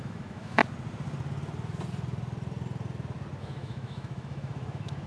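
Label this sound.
engine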